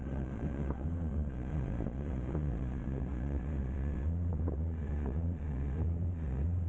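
KTM twin-cylinder motorcycle engine running under way, with wind buffeting the helmet or bike-mounted microphone. The low engine note grows stronger from about halfway through.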